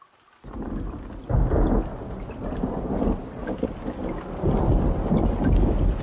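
Thunderstorm: rain falling steadily with rolling thunder. It starts under a second in, with heavy rumbles about one and a half seconds in and again around five seconds in.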